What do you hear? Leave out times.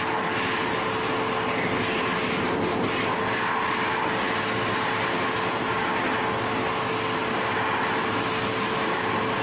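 Wall-mounted electric hand dryer blowing at full power.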